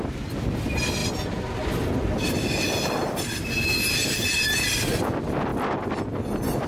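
A long freight train of refrigerated boxcars rolling past with a steady low rumble. Its steel wheels squeal in high-pitched tones, briefly about half a second in and again for about three seconds from two seconds in.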